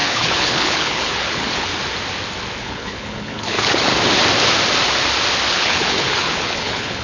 This is the sound of Weymouth beach approaching dusk, recording the sea gently encroaching further inward.